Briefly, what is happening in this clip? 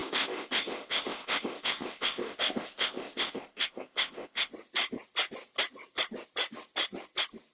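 Bhastrika pranayama (bellows breath).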